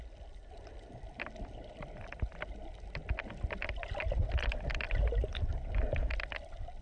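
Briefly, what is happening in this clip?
Muffled underwater sound picked up by a camera held below the surface: a constant low rumble of moving water with many scattered clicks and crackles, swelling louder a few times.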